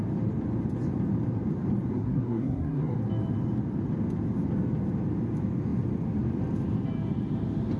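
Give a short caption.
Steady cabin noise of a Boeing 737 in flight on descent: engine and airflow noise heard through the fuselage, mostly low-pitched and even throughout.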